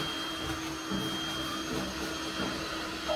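Steady whir of an electric motor, with a constant hum, like a vacuum cleaner or fan running. A short, louder rub or squeak comes near the end as a cloth wipes the mirror glass.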